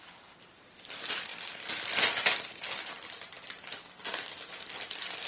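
Thin clear plastic bag crinkling and crackling as hands dig into it to pull out soft roti sheets. It starts about half a second in and is loudest around two seconds in.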